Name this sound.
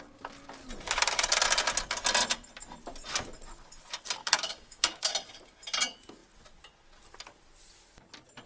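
cattle crate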